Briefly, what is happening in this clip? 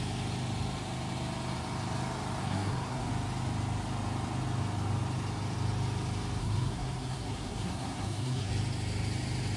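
Raft-house power generator engine running steadily: a constant, even engine drone with no change in speed.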